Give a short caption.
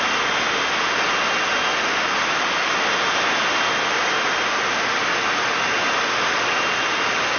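Water-test booth jets spraying a Range Rover Evoque's body, a loud steady hiss of water on the car, as in a water leak test.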